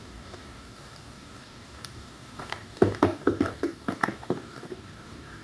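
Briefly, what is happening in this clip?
A gloved hand scooping and handling potting soil in a plastic tub.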